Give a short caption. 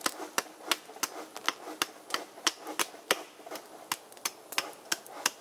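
Hatchet chopping into a wooden pole held on a stump chopping block.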